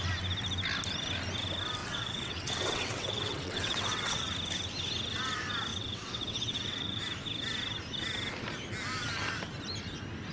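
An insect chirping in short, high-pitched pulsed trains, repeated steadily with brief gaps, and short bird calls scattered over it.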